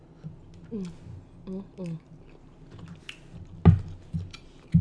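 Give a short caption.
Close-miked chewing of shrimp dipped in seafood sauce, with wet smacks and mouth clicks at irregular moments.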